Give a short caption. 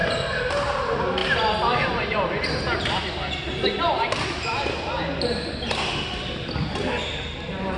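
Badminton rally in a large hall: racket strings hitting the shuttlecock in short sharp cracks at irregular intervals, mixed with footsteps on the court floor, with a roomy echo.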